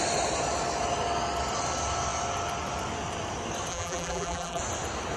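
Diesel engine sound from the sound decoders of two HO scale model locomotives (CN SD70ACe and Dash 9 with ESU LokSound 5), playing through their small onboard speakers and slowly fading as they move away, over a steady noise of freight cars rolling by.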